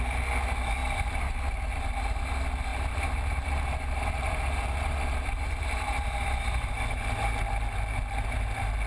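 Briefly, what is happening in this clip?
Cagiva Elefant 900's V-twin engine running steadily as the motorcycle rides slowly along a gravel track, recorded close to the front wheel, with a heavy low rumble throughout.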